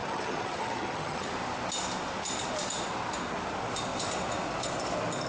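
Metal hand tools being handled: a scatter of sharp, light clinks and clicks over steady background noise, the loudest a little after one and a half seconds in, as a brake caliper piston-recess tool is picked up.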